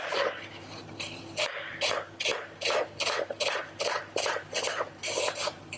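Small kitchen knife slicing a peeled apple into thin slices on a cutting board: a quick, even run of crisp cuts, each ending in a knock of the blade on the board, about three a second after a couple of longer cuts at the start.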